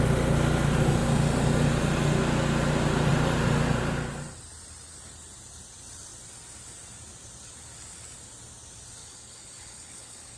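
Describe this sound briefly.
Gas pressure washer's small engine running steadily under the hiss of water jetting from the spinning nozzles of a 16.5-inch surface cleaner onto concrete.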